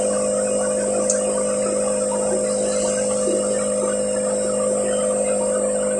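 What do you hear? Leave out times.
Steady electrical hum, low and unchanging, over faint background noise.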